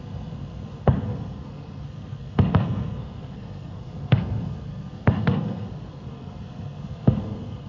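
Aerial firework shells bursting: about seven sharp booms, a second or two apart and some in quick pairs, each trailing off in a rumble.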